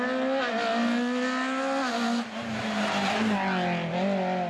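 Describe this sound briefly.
Race car engine revving hard as the car is driven through a cone slalom, its pitch climbing under acceleration and falling as the driver lifts and brakes for the chicanes.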